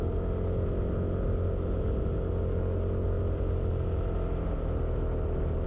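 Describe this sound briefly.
A motor vehicle's engine running steadily, its pitch shifting slightly up and down now and then.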